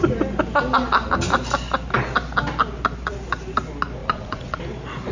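A person laughing in a run of short, breathy bursts, several a second, tailing off after about four seconds.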